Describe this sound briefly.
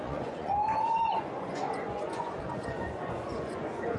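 Casino table ambience: a murmur of background chatter with light clicks of clay chips and cards on the felt.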